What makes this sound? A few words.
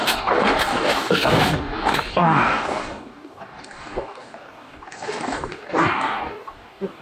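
water splashing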